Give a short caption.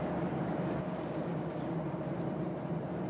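Steady in-flight cabin noise of a Boeing 737-800: the CFM56-7B turbofans and the airflow over the fuselage make an even roar.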